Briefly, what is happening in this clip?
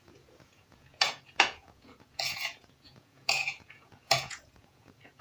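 Metal spoon clinking and scraping against a plate as rice and stir-fry are scooped up. The clinks come irregularly.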